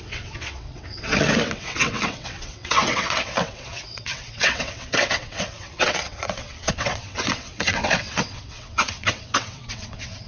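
Irregular clicks, knocks and short scrapes of hand work with tools and building materials, with a few louder knocks near the middle.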